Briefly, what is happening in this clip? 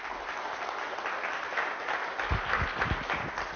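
Audience applauding after a talk: loud, steady clapping from many people.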